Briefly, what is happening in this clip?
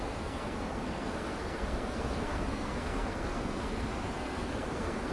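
Ocean surf breaking and washing over a rocky shore.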